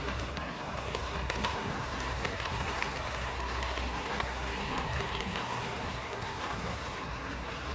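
Piko model electric locomotive and passenger coaches rolling past on model track, the wheels running with a steady rattle and many small irregular clicks over the rail joints.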